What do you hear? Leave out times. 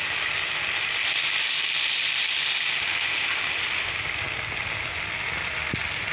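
Chicken pieces coated in thick chilli spice paste sizzling as they grill in a hot non-stick pan, a steady hiss.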